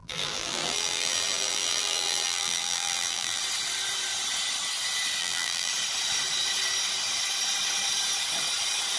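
Handheld electric stone cutter sawing through a black granite strip: a loud, steady high-pitched whine and grinding hiss that starts suddenly just after the start and holds at full cut.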